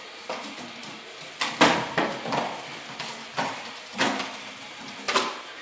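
Metal dog bowl clattering as puppies push it around: a string of irregular clanks with brief metallic ringing, the loudest about one and a half seconds in.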